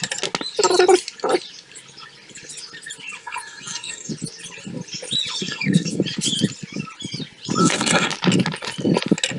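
Hand work on a car engine: clicks, knocks and small metallic rattles as the idle speed control actuator is fitted onto the throttle body and its bolts are tightened with a socket wrench, with one sharp knock about two-thirds of the way in. Birds chirp faintly in the background.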